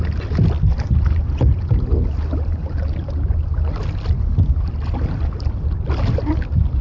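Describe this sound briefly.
Water splashing and sharp knocks against the kayak hull as a large yellowtail kingfish is held alongside.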